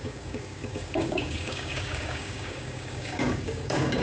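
Hot water being poured into a pot of browned oxtails. It starts with a knock about a second in, pours for about two seconds, and ends with two sharp knocks near the end.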